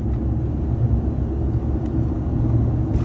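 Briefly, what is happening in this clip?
Steady low rumble of engine and tyre noise heard inside the cabin of a moving vehicle, with a few faint clicks.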